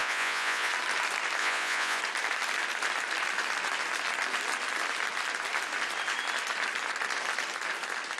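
Audience applauding: dense, steady clapping from a seated crowd that tapers off near the end.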